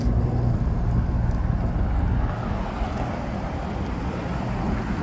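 Pull-out fuse block clicking into an air conditioner's disconnect box, then the rooftop condensing unit powering up and running with a steady low hum. A hard-start kit has just been fitted to help its compressor, which was not always starting.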